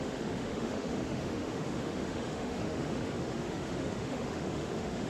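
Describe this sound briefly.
Steady rushing of fast, churning river water running over the rapids.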